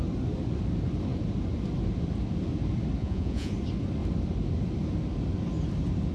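Steady low rumble of cabin noise inside an Airbus A320 airliner descending on approach to land.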